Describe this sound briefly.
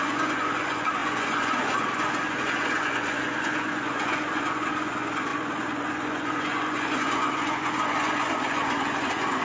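Small engine running steadily, driving an areca-nut cracking machine, with a continuous crackling clatter of nuts being cracked and shelled as they are fed through.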